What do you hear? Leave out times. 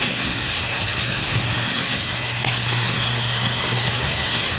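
Model passenger train running on a layout: a steady rolling noise of its motor and wheels on the track over a low hum.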